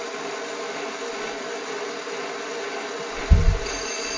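Inland DB-100 diamond band saw running steadily. About three and a half seconds in comes a short low thump, then a steady high-pitched whine as the diamond blade starts grinding into the glass bottle.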